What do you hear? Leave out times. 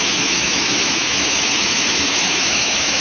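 Small waterfall pouring onto rocks.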